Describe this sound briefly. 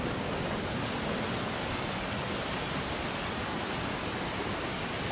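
Waterfall rushing: a steady, even roar of falling water.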